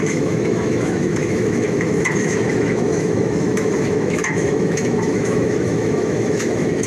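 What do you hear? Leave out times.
Steady low rumble with scattered light metallic clinks of a steel ladle knocking against a large aluminium cooking pot as it stirs curry.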